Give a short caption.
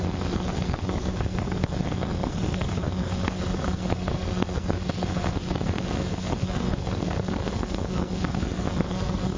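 Small engine and propeller running steadily close to the microphone, with wind noise.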